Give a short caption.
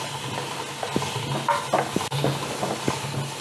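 Hand-cranked pasta machine rolling out a sheet of fettuccine dough: light metal clicks and taps from the crank and rollers and from handling the dough.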